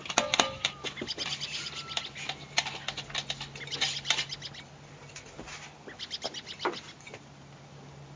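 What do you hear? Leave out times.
Metal ladle clinking and scraping against aluminium cooking pots while sauce is ladled over the rice, in scattered sharp clinks. A few short chirping calls and a steady low hum sit underneath.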